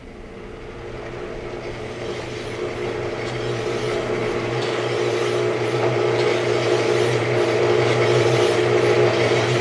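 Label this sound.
vehicle engine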